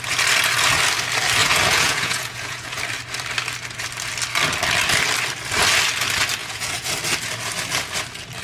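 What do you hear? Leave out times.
White wrapping paper crinkling and rustling as thawed ground-meat patties are unwrapped and handled with disposable plastic-gloved hands.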